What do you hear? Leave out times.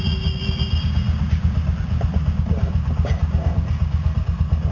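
Yamaha Gladiator SS 125's single-cylinder four-stroke engine idling steadily, a low even putter.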